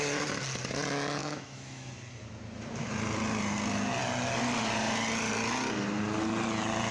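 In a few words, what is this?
race car engine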